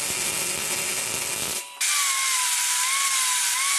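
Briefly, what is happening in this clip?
Angle grinder with a polishing disc buffing a steel knife blade: a steady motor whine whose pitch dips briefly several times as the pad is pressed onto the blade.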